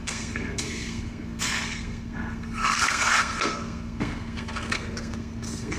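Plastic tube settler media modules being shoved and set into place: irregular scraping, creaking and sharp knocks, busiest about two and a half seconds in, over a steady low hum.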